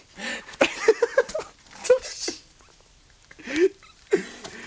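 A man grunting and straining in short vocal bursts, with two rising groans near the end, as he forces his body and pack through a tight rock crevice. Some sharp knocks and rustling go with it.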